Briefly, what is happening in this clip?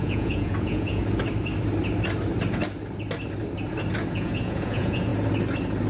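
Diesel engines of a JCB backhoe loader and a mobile crane running steadily.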